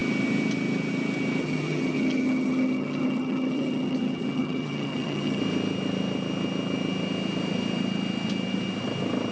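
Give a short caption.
Cabin noise inside a Eurocopter EC135 twin-turbine helicopter in flight on its descent to land: a steady high whine over a dense low drone.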